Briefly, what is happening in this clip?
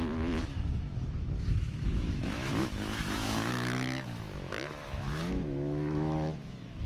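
KTM 450 four-stroke motocross bike ridden on a track.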